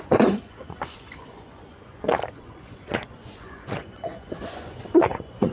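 A person eating with a full mouth: chewing and swallowing egg noodles, with scattered short wet mouth sounds and gulps, one louder sharp sound near the end.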